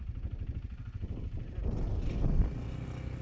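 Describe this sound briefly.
Loncin XWolf 300 ATV engine running at low throttle with a steady pulsing note.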